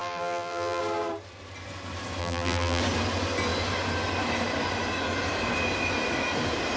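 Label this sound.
freight train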